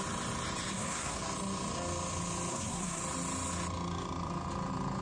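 Central Pneumatic airbrush hissing steadily as it sprays leather dye, the hiss dropping away about four seconds in, with the kit's air compressor humming underneath.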